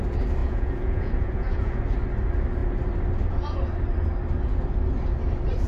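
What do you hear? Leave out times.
Inside a city bus cruising on a highway.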